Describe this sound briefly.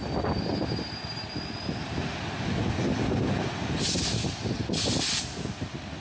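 A passenger train hauled by a WAP-4 electric locomotive rolls slowly past, rumbling on the rails.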